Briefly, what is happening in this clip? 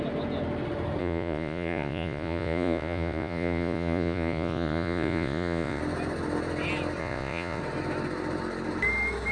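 A vehicle engine running steadily under indistinct voices of several men talking.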